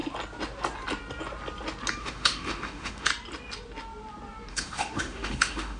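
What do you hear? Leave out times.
Close-miked eating of braised pork large intestine: wet chewing and lip smacks.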